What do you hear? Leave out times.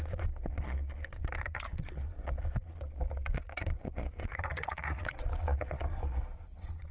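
Water rushing and sloshing past an underwater camera housing on a speargun, with many sharp knocks and clicks as the gun is handled.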